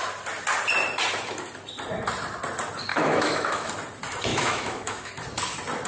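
Table tennis balls clicking sharply off bats and table tops in quick, irregular succession, from more than one rally at once.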